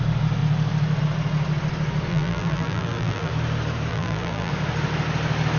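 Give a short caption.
An engine idling steadily with a low hum that swells and eases slightly.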